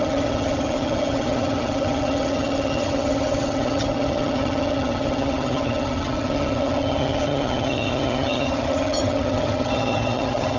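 A motor or engine running steadily at one even pitch, with a short faint hiss a little over two and a half seconds in.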